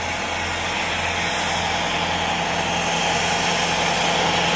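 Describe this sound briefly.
Norfolk Southern diesel locomotives rumbling slowly past at close range, their engines making a steady pulsing drone.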